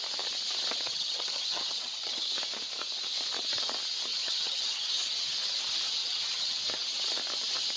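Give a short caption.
Steady rain falling on foliage and a wet boardwalk: an even high hiss dotted with many small drop taps.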